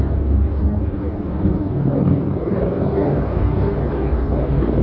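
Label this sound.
vehicle noise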